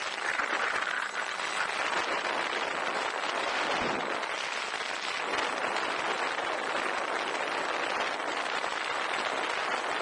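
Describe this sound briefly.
Steady rushing noise of wind and propeller picked up by the onboard camera of a Volantex Ranger 2000 FPV plane in flight.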